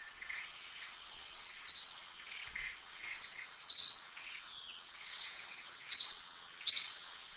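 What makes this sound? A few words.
bird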